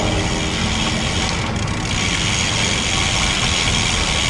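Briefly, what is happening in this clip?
Wind rushing over the microphone of a camera on a moving bicycle, a steady low rumble with hiss.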